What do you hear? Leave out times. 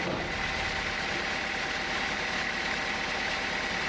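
Band sawmill running steadily without cutting: the drive and spinning blade keep up an even mechanical drone with a high whine.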